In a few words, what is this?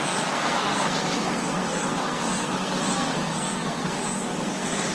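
lake waves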